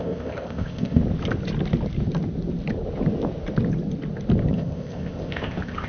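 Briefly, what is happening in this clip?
Water lapping and slapping against a kayak's hull.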